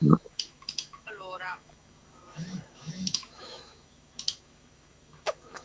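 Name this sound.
computer mouse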